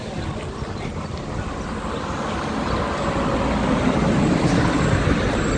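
Rumble of a road vehicle going past, growing louder to a peak about four and a half seconds in and then easing off.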